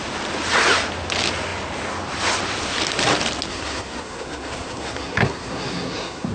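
Hand work on the front of a car engine: scattered rustling and small metal clicks of parts and tools being handled, with one sharp knock about five seconds in.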